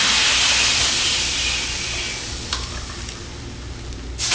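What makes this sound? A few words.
steam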